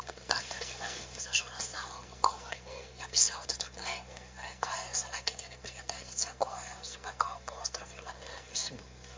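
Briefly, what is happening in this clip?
Two women whispering to each other in hushed, hissy bursts, over a steady low electrical hum.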